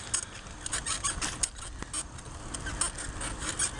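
Bicycle rolling over a rough, gravelly path, with irregular rattling and clicking from the bike over a steady low rumble.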